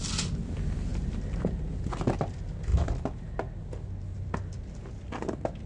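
A plate of dry cat food is set down with a brief scraping rustle, then a run of short, irregular clicks and crunches as stray cats come to the plates and eat the kibble.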